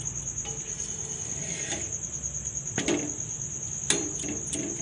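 A spatula knocks and scrapes a few times against an iron tawa while a naan cooks, starting about two and a half seconds in. Under it, a steady high-pitched pulsing trill runs throughout.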